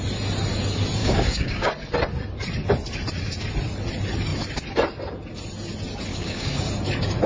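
Aerosol spray-paint cans hissing in bursts as paint is sprayed onto a canvas, with a few short clicks or knocks between the sprays.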